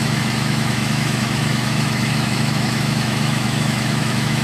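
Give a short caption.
Peanut grinding machine running steadily, its auger grinding peanuts and pushing them out through the grinder plate: a continuous low mechanical hum that does not change.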